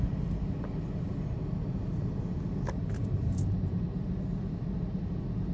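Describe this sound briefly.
Steady low rumble of a car driving, road and engine noise heard from inside the cabin.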